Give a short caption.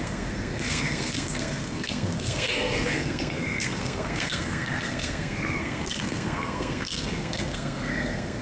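Close-up eating sounds: wet chewing and lip smacks, with fingers mixing rice against a stainless steel plate.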